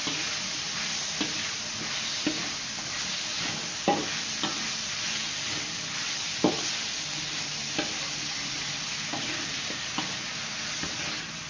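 Cubed beef and spices sizzling in a wok while a metal spatula stirs them. A steady frying hiss runs under irregular scrapes and taps of the spatula against the pan.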